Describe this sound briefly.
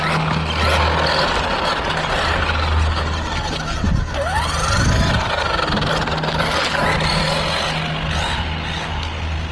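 Arrma Mojave Grom 1/18-scale RC desert truck driving fast on pavement.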